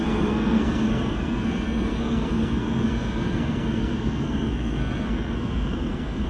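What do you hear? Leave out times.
A New York City subway train pulling away down the tunnel, its motor whine and wheel rumble fading slowly over a steady low station rumble.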